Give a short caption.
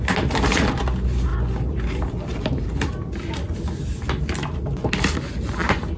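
Plastic laminating sheets crinkling and rustling as they are handled and slid into an envelope: soft, irregular rustles throughout.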